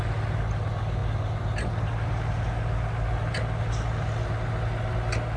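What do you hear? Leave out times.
Heavy diesel engine of earthmoving machinery running steadily, with scattered sharp knocks and clacks.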